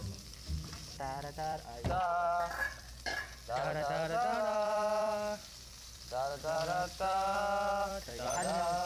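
Male voices humming and singing a wordless tune in several long phrases of held, gliding notes, over the steady sizzle of lamb frying in a pan.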